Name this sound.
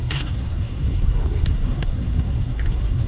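fish hook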